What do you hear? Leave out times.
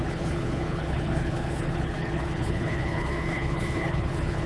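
Steady low rumble of an idling vehicle engine, with traffic noise.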